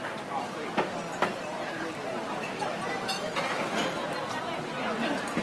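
Chatter of many diners at crowded restaurant tables, voices overlapping, with a few sharp clinks of dishes and glasses.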